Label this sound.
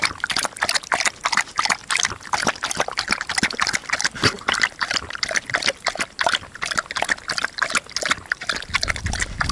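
dog eating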